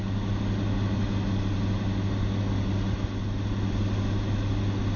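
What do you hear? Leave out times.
Caterpillar 318 hydraulic excavator's diesel engine running steadily under working load as it digs creek mud and swings to load a dump truck.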